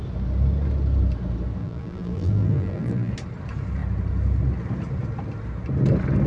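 Engine and road noise of a vehicle driving in city traffic, heard from on board: a steady low rumble that swells and eases several times.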